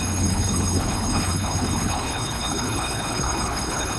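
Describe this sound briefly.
Inboard engines of a motor yacht rumbling steadily at slow speed as it passes close by.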